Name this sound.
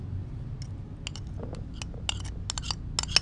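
spoon on plate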